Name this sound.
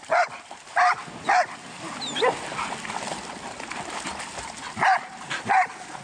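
dog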